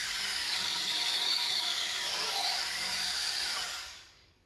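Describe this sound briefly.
Cordless drill boring a 3/4-inch hole into a pine beam with a threaded-tip bit.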